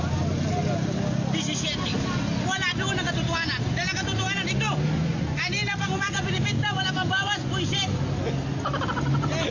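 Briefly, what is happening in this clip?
Busy street ambience: a steady rumble of road traffic under a man's voice and crowd chatter.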